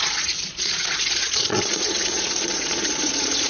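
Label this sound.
water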